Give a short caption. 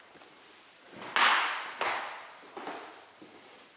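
Footsteps on a bare hardwood floor, echoing in an empty room, at a walking pace.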